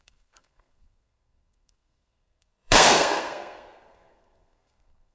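A single shot from a Smith & Wesson Combat Magnum (Model 19) .357 Magnum revolver with a 2½-inch barrel, fired double action. A sharp report about two and a half seconds in, with a ringing tail that fades over about two seconds.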